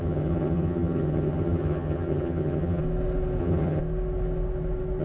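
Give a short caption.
Cat 289D3 compact track loader running steadily under way, heard inside the cab: diesel engine and drive rumble with a steady whine over it.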